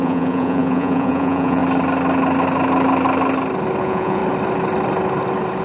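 Aircraft tow tractor's engine running steadily with a low hum. A little under four seconds in, the hum drops away and a higher steady tone takes over.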